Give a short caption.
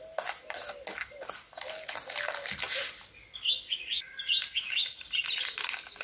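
Birds chirping in the background while a wooden spoon stirs and scrapes wet dough in a ceramic bowl.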